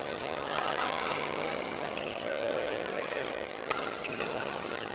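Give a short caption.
Badminton hall ambience: scattered sharp clicks of rackets striking shuttlecocks from play around the hall.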